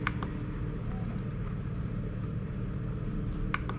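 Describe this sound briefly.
Scattered sharp clicks over a steady low hum as the rig's menu is stepped through with a rotary encoder.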